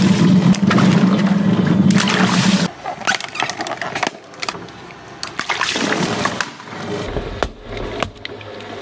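Twin-shaft shredder tearing open a water balloon: water splashing over the cutters against the steady hum of the running machine for about three seconds. After that come several sharp balloon pops, spaced a second or so apart.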